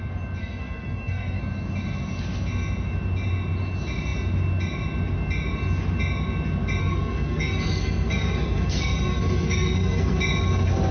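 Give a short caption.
Amtrak passenger train pulling in alongside the platform.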